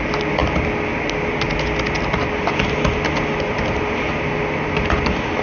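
Typing on a MacBook keyboard: scattered, irregular light key clicks over a steady faint hum.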